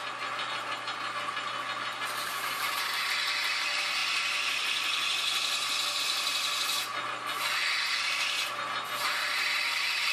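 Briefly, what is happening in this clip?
Benchtop 4-inch belt / 6-inch disc sander running with a steady motor hum while a small curved steel blade, cut from a reciprocating saw blade, is ground against the sanding belt.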